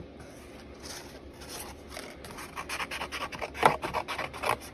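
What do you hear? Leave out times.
Watercolour paper being handled and shuffled over a cutting mat, with short snips and clicks of scissors at the paper's edge.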